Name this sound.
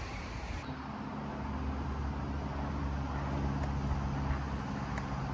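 engine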